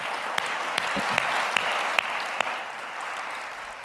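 Applause after a speech: a steady patter of clapping with seven loud, close claps at about two and a half a second standing out over it, the whole fading out near the end.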